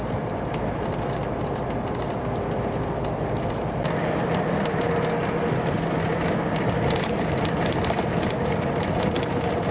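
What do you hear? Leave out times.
Inside the cab of a Volvo FH truck at motorway speed: a steady engine drone mixed with tyre and road noise.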